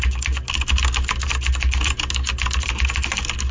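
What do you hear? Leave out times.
Rapid computer-keyboard typing.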